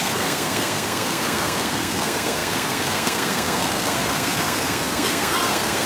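Steady rushing of flowing stream water, an even hiss with no beat or break.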